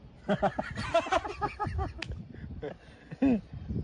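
Men laughing and chattering, in short bursts of voice.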